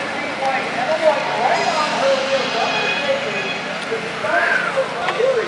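Indistinct voices talking in the background, with no words clear enough to make out.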